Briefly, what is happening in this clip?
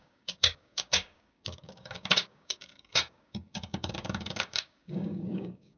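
Small magnetic balls clicking and snapping together in quick, irregular clicks as they are set into place, with a few brief rustling stretches of balls rubbing and rolling against each other.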